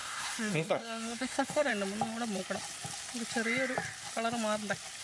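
Garlic-ginger paste and curry leaves sizzling in hot oil in a nonstick saucepan, stirred and scraped with a wooden spatula, with a voice talking over it.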